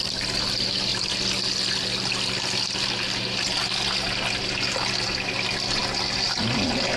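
Kitchen faucet running a steady stream of water into a sink.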